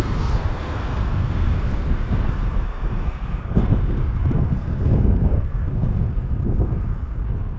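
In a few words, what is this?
wind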